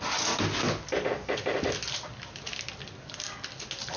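Plastic shrink wrap crinkling and rustling around a stack of hardcover comic books as it is handled, in irregular crackly bursts with a few light knocks.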